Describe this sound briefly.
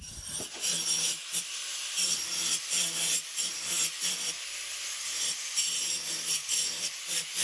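Angle grinder grinding the edges of a steel plate to round them off, the grinding noise swelling and dropping in uneven pulses as the disc is pressed on and worked along the edge.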